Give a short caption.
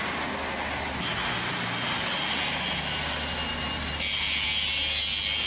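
Concrete block plant machinery running: a steady low hum.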